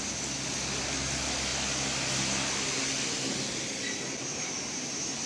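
Steady machine noise of a running industrial oil curtain fryer line, with a thin high whine throughout and a low hum that drops away about three seconds in.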